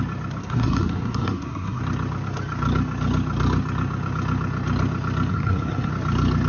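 A vehicle engine running steadily at low revs.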